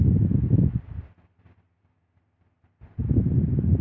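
Air from a small Meirao desk fan blowing onto the microphone: a low wind rumble on the mic. It cuts out about a second in and comes back near the end.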